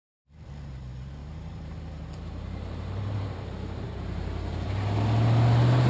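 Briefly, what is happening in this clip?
Land Rover Defender 90's V8 engine working under load up a snowy hill, its note rising a little and growing much louder as the truck closes in on the microphone, with the tyres churning wet snow.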